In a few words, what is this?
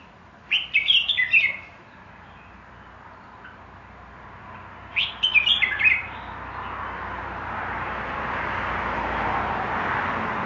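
bulbul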